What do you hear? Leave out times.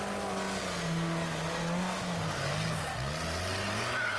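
Off-road 4x4 race vehicles' engines revving hard under load, their pitch rising and falling again and again as they push through grass and mud.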